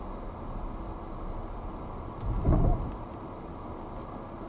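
Road traffic noise as cars drive past on the street, with a brief louder low rumble about two and a half seconds in.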